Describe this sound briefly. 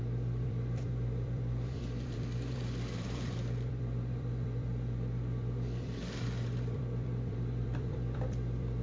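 Sewing machine running steadily as it stitches denim and cotton fabric strips, its motor giving a constant hum.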